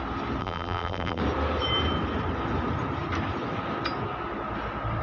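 Steady mechanical drone from unseen machinery, with a few light metallic clicks as a wrench works the fuel injection line fittings of a Kubota D950 diesel.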